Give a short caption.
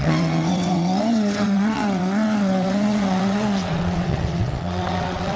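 Ford Escort Mk2 rally car's engine revving hard through a gravel corner and accelerating away.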